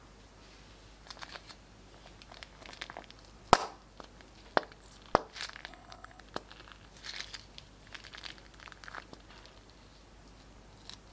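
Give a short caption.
Plastic piping bag crinkling and crackling as it is squeezed empty and handled.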